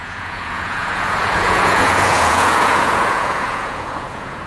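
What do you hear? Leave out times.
Two cars passing by one after the other, each a whoosh of tyre and engine noise that swells and fades, the first louder.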